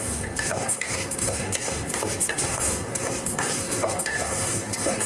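Wooden spatula stirring dry, unsoaked basmati rice and whole spices in oil in a pot, scraping and rattling the grains against the pot in quick strokes, about three a second. The rice is being heated through in the oil before stock is added.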